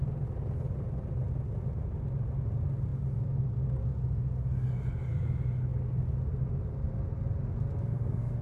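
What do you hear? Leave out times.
Cabin sound of a 1935 Rolls-Royce 20/25's straight-six engine and drivetrain while driving: a steady low rumble.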